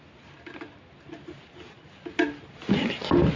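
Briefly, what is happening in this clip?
Small hard clicks and clatter of hand tools and metal motor parts being handled on a workbench.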